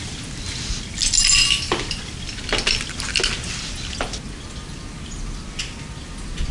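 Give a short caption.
Water from a small aquarium's filter dripping and trickling into the tank, with irregular small plinks and a few sharper clicks.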